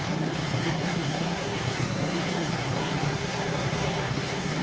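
Coolster 250cc ATV's single-cylinder engine running steadily, started again after a new wiring harness.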